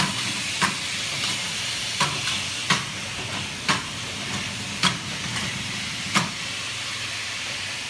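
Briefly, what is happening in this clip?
Lotion pump inserter machine running at about 60 bottles a minute.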